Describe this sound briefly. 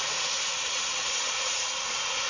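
Fowler steam roller's boiler venting steam with a loud, steady hiss that holds without letting up.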